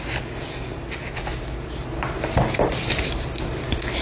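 Soft handling sounds of a softcover Moleskin notebook being slid into a leather notebook cover: faint rubbing and rustling of leather and paper, with a couple of light taps a little past halfway.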